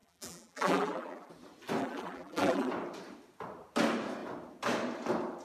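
Hammer blows on a sagging cast-concrete bar counter slab being broken up for demolition. There are about seven sharp strikes in a loose rhythm of roughly one a second, some heavier than others, each with a short ringing decay.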